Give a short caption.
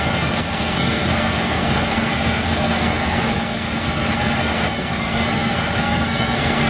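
Truck engine and road noise heard inside the moving cab: a steady low drone that holds an even pitch throughout.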